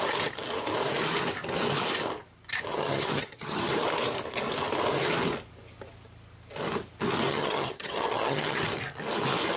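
Tri-ang toy locomotive's electric motor and gears whirring and clattering as the chassis runs along metal track. It runs in spurts and stops several times, with a longer pause about five seconds in. The hesitant running is typical of poor contact from dirty track.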